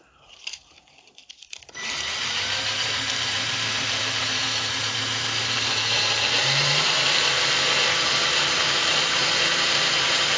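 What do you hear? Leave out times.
Cordless drill running with a thin wooden mast pole spinning in its chuck while the pole is sanded to a taper by hand.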